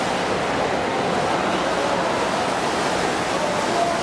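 Steady din of an indoor pool during a swimming race: water splashing from the swimmers, mixed with spectators' voices.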